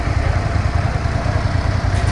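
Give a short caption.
Suzuki SV650S's 645 cc 90-degree V-twin idling steadily, a low, even throb.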